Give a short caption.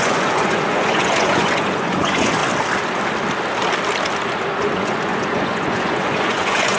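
Sea waves washing and splashing irregularly against shoreline rocks, with wind on the microphone.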